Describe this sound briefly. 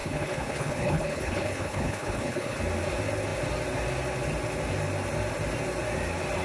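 Electric heat gun running steadily, standing nozzle-up: its fan motor hums and air blows through the nozzle with an even, unchanging noise.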